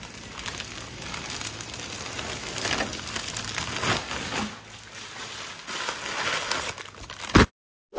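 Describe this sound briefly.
Clear plastic protective sheeting crinkling and rustling as it is handled and pulled off a car's fender.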